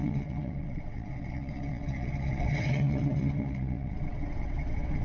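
1972 Chevrolet Camaro SS's 350 Turbo-Fire V8 running at idle with a little rumble from the tailpipe, which sounds like a lightly updated exhaust. It swells briefly about two and a half seconds in.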